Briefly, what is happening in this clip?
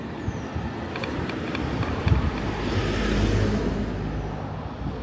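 Street traffic heard from a moving bicycle: a steady wash of passing vehicles.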